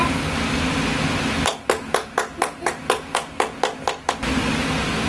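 One person's hands clapping: about a dozen sharp, even claps, four or five a second, starting a little under two seconds in and stopping a couple of seconds later.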